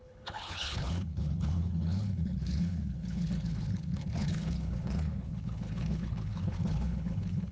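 A Camaro's engine running loud with a rough, uneven low rumble that comes up about half a second in.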